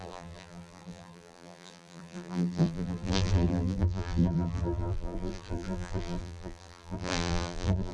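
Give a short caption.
An inflatable packraft and its load being handled at the water's edge: irregular rustles, with scattered light knocks and clicks.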